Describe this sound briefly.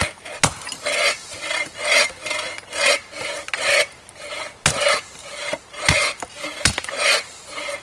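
A blade scraping and shaving wood in quick repeated strokes, with sharp knocks of the tool against the wood between them.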